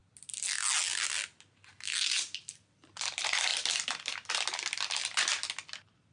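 Plastic packaging crinkling and tearing as it is worked open by hand, in three bouts of rustling with short pauses between.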